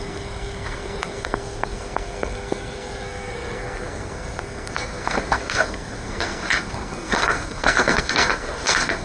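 Small handling noises from wiring work at a car's fuse box: two sharp clicks about a second in and a few lighter ticks after. From about four and a half seconds in, irregular scuffs, rustles and knocks as someone moves around the car, with footsteps on a concrete garage floor near the end.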